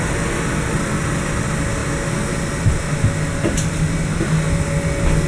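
Steady machine hum with a faint high whine, broken by a few soft knocks, the clearest about two and a half seconds in.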